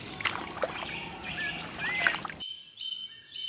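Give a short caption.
Birds calling in the trees.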